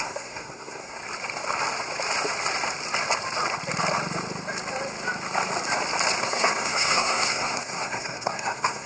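Long-tailed macaques splashing and sloshing in a shallow pond as they play, the splashing growing from about two seconds in and loudest near the end.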